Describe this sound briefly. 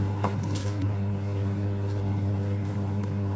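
Silicone pastry brush dabbing sticky barbecue sauce onto chicken skewers, soft wet squishing with a couple of small clicks, over a steady low hum.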